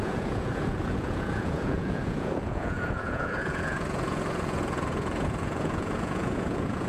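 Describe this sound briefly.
Go-kart engines running at speed on a kart track, heard from onboard over steady wind rush on the microphone; loud and continuous.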